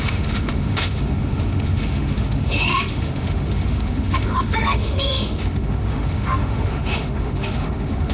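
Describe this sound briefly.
Steady low rumble of a car's engine and road noise, heard from inside the cabin, with intermittent crinkling and rustling of plastic toy wrappers being torn open and handled.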